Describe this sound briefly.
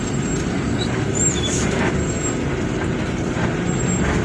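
Interior of a Hino RK8 R235 bus on the move: steady engine drone with road and traffic noise.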